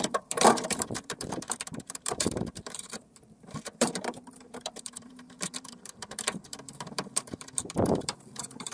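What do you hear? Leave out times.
Irregular clinks, knocks and rattles of metal hand tools and an angle grinder being picked up and set down on a car's bare metal floor pan.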